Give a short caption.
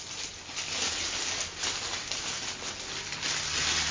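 Handling noise from unpacking.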